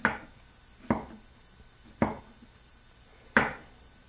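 A chef's knife slicing through patty pan squash and knocking down on a wooden cutting board, four sharp chops spaced about a second apart.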